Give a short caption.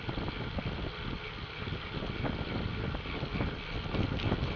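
Wind buffeting the microphone of a bike-mounted action camera on a road bike riding in a tight peloton, with the rolling noise of the bikes underneath. The buffeting is steady and uneven.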